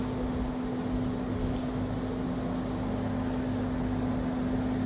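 Breezy, rainy weather ambience: a steady rushing hiss of wind and rain. Under it runs a constant low machine hum.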